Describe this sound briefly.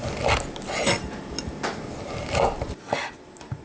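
A chef's knife chopping chorizo sausage on a bamboo cutting board.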